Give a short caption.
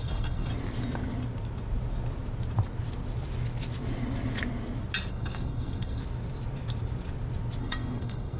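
Small metal clicks, taps and clinks, irregular and scattered, as a steel axle rod and wheels are worked onto a Wyandotte pressed-steel toy truck cab, with a few sharper knocks, over a steady low hum.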